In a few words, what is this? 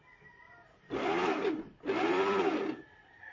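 stand mixer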